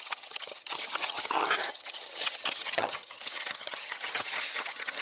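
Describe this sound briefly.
Plastic shipping mailer crinkling and crackling almost without a break as hands struggle to pull it open.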